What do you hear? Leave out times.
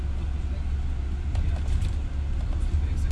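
Steady deep rumble of a moving vehicle's engine and road noise while driving through city traffic, swelling slightly now and then.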